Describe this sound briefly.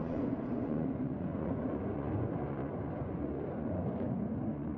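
Twin jet engines of a Mikoyan MiG-29 fighter in a low aerobatic display: loud continuous jet noise.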